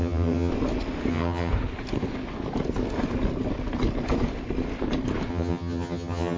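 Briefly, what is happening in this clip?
Mountain bike rolling down a rocky dirt trail: tyres crunching over dirt and stones, with continuous rattling and clicking from the bike and wind rumbling on the microphone.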